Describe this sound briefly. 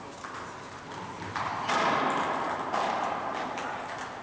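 Table tennis balls clicking off paddles and tables in a large, echoing hall, the rallies from several tables overlapping.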